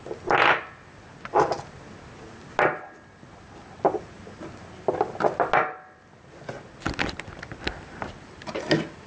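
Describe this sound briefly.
Duracell AA NiMH rechargeable batteries and a plastic battery charger being handled: irregular sharp clicks, knocks and short rattles of hard plastic and metal-cased cells.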